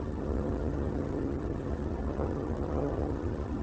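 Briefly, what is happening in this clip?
Film soundtrack: a steady low mechanical hum with a few faint clicks.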